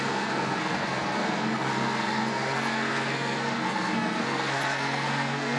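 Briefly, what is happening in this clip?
Holden HQ race car's six-cylinder engine heard from inside the cabin, running hard at high revs.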